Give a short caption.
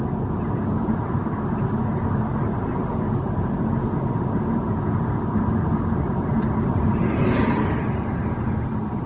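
Car driving through city traffic: a steady low rumble of road and engine noise.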